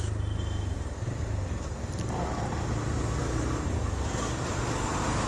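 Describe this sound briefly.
TVS Raider 125's single-cylinder engine running while riding, its note swelling and easing with the throttle, over wind and road noise.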